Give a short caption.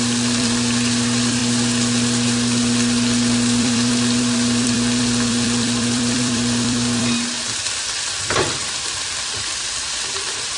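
Chicken sizzling steadily in a frying pan, with a few light utensil clicks against the pan.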